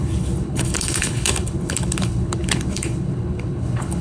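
Wrapper of a football trading-card pack crinkling and crackling as it is torn open and the cards are slid out, in quick clusters of crackles about a second in and again near three seconds.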